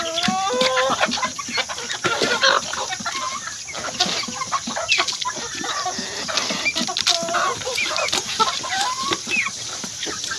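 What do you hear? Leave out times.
A flock of hungry chickens clucking in short, wavering calls as they crowd round to be fed, over scattered sharp clicks and knocks.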